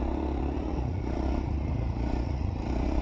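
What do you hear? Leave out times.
Quad (ATV) engine running steadily as it is ridden, loud and close.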